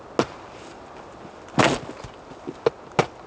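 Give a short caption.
A knife blade chopping into a wooden post.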